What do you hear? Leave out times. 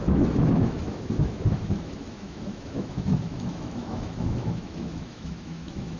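Thunderstorm.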